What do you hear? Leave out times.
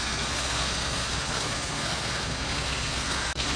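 A motor engine running with a steady low drone under a loud, even hiss.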